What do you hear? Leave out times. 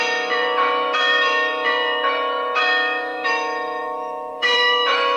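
Carillon played from its baton keyboard: many tower bells struck in quick succession, ringing on and overlapping one another.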